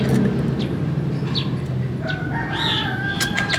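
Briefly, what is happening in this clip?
A caged Nias hill myna giving short, sharp, sweeping alarm calls one after another: the frightened calls of the bird.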